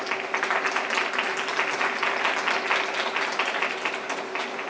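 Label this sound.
audience applause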